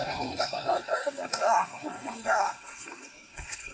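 Several people's voices talking over one another, with no clear words standing out.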